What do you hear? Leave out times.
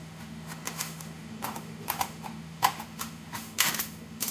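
Small screws being unscrewed from a laptop's keyboard and lifted out, with scattered clicks and taps of the screwdriver and plastic casing, over a steady low hum.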